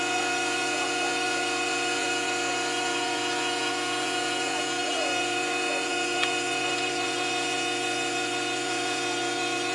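A steady machine hum made of several held tones that does not change, with one small click about six seconds in.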